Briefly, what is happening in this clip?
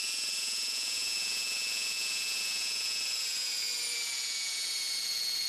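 Electric RC helicopter's motor and redesigned gearbox with its 130-tooth main gear, running on a test run with a steady high-pitched gear whine.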